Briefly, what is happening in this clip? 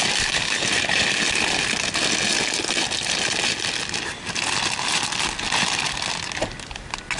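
Packaging crinkling and rustling as it is torn open and handled to serve food, with a few sharp snaps among the crackle.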